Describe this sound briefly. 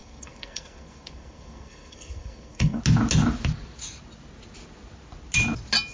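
Small hammer tapping the pivot end of a steel pocket knife on a small anvil, peening the pivot pin over.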